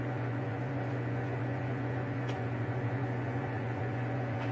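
Jet GH-1640ZX gear-head engine lathe running with its spindle turning and the carriage on power feed: a steady mechanical hum made of several steady tones. A faint click comes about halfway through and another near the end.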